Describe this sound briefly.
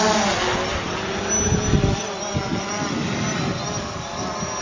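Quadcopter drone flying overhead.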